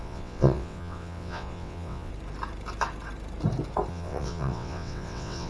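A few faint knocks and clicks over quiet room tone, the loudest a little under a second in and a small cluster around three to four seconds.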